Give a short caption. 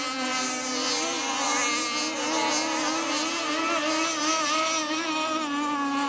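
Several radio-controlled gas catamaran racing boats running their small two-stroke engines flat out, their buzzing engine whines overlapping and drifting up and down in pitch as the boats race the straights and turns of the course.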